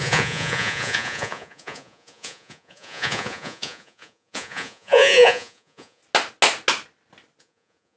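Rustling, knocks and thumps of a person getting up from a chair and flopping onto a bed, with three sharp slaps about six and a half seconds in.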